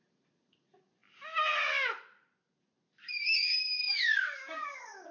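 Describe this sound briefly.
Toddler screaming in three high-pitched shrieks.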